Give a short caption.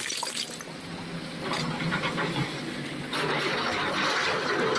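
Excavator's diesel engine running under load while loading stone, with rocks clattering and crashing into a truck's steel tipper body.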